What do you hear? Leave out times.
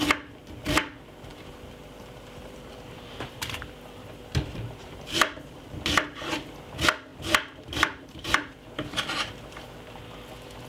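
Kitchen knife cutting a white onion against a wooden chopping board.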